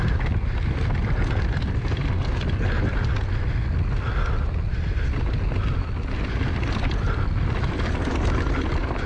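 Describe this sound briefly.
Wind buffeting a GoPro's microphone during a fast mountain-bike descent, with tyres and bike rattling over a dusty, bumpy dirt trail.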